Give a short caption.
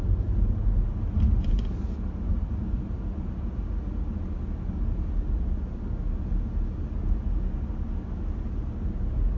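Steady road and engine rumble of a car being driven, heard from inside the cabin: a low, even drone with no speech.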